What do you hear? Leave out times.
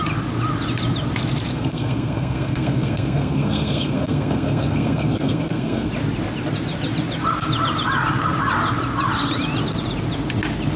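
Wood fire under a pan of boiling maple sap.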